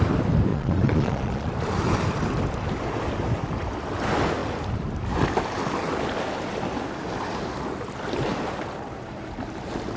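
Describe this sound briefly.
Small lake waves lapping and washing against the shore in repeated surges, with wind buffeting the microphone.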